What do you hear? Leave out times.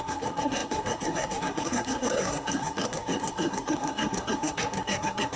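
Embroidery machine stitching: a steady motor whine under a fast, even train of needle strokes.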